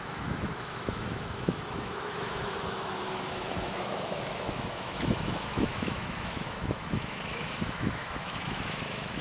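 A small youth ATV's engine running at a distance as it drives across grass, with irregular low thumps of wind on the microphone.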